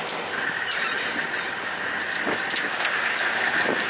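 Open safari vehicle driving over a rough dirt track: steady road noise with the body and frame rattling in scattered clicks and knocks.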